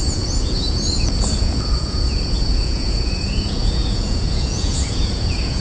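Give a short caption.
Creamy-bellied thrush (sabiá-poca, Turdus amaurochalinus) singing a run of short, separate warbled notes, over a steady high trill of crickets and other insects.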